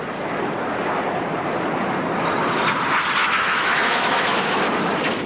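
Jet noise from BAe Hawk aircraft with Rolls-Royce Adour engines: a steady rushing roar that swells to its loudest about three and a half seconds in, then eases slightly.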